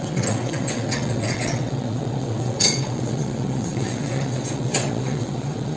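Light scattered clicks and ticks of hand crocheting with a metal crochet hook in yarn, the sharpest about two and a half seconds in, over a steady low hum.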